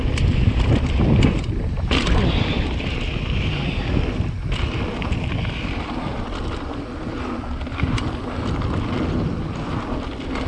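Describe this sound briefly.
Wind buffeting the GoPro Hero 7 Black's microphone as a mountain bike rides fast down a dry dirt trail, mixed with the low rumble of the tyres on the dirt. It is a steady rushing noise that drops away briefly a few times.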